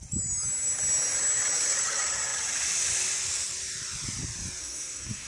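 Electric motor and propeller of a GWS Slow Stick RC plane spinning up sharply to a high whine under full throttle for take-off, then running steadily and growing fainter in the last couple of seconds as the plane climbs away.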